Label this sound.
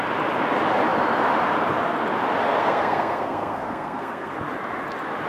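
passing car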